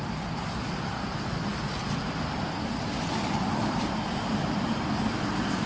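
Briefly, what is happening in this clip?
Steady low rumble of motor traffic.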